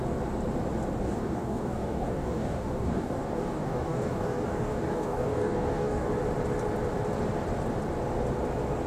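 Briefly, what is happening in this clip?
Steady engine and road noise heard from inside the cab of a Mercedes-Benz truck cruising at highway speed.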